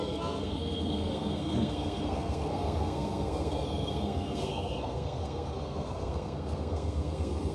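Steady rumble of road traffic, with a thin high tone that sounds for the first couple of seconds and again briefly about four seconds in.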